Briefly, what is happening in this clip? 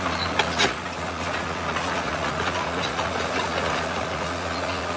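Komatsu crawler excavator travelling on its steel tracks: a steady diesel engine drone with the rattling clank of the track links.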